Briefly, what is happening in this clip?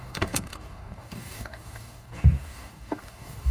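Someone climbing into a Land Rover Defender 110's driver's seat.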